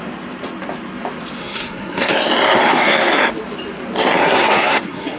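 A person slurping thin ramen noodles in three long, loud slurps, the first about two seconds in.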